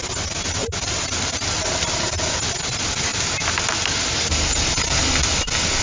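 Onion and spice masala sizzling in oil in a frying pan, a steady hiss, with a few light clicks of a wooden spatula about three and a half seconds in.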